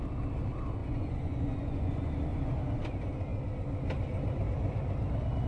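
Motorcycle engine running steadily at cruising speed. Two short, sharp clicks come about a second apart near the middle.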